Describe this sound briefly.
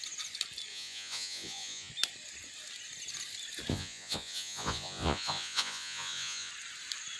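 Wood campfire crackling with scattered sharp pops.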